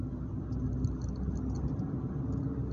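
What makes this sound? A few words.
car interior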